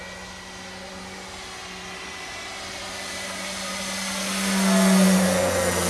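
Electric motor and propeller of a 65-inch U Can Do 3D RC plane running a 6S battery, a steady drone growing louder as the plane comes in and passes close overhead about four and a half seconds in, the pitch dropping slightly as it goes by.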